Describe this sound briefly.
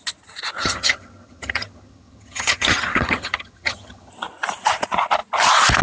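Handling noise close to the microphone: scattered faint clicks and a few short rustles.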